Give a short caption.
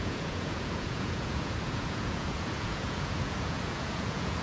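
Steady, even rushing of a mountain stream, with no breaks or changes.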